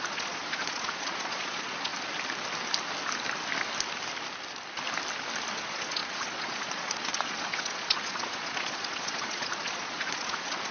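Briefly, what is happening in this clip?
Tap water spraying from a swivel faucet aerator's spray head into a stainless steel sink, a steady splashing hiss on the metal and around glass jars.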